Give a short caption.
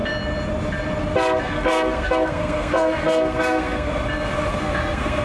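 Diesel freight train running with a steady rumble and wheel clatter.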